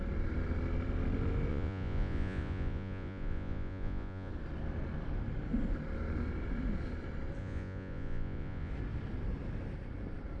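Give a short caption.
A 250 cc single-cylinder trail motorcycle running under way on a dirt road.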